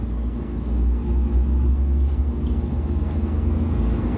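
Steady low hum of room noise, with a few faint clicks.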